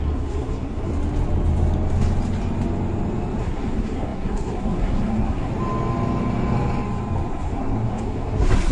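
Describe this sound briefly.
Higer KLQ6129GQ2 city bus's diesel engine and Voith automatic gearbox heard from inside the passenger cabin while driving, the engine note rising and falling as the bus pulls away and shifts.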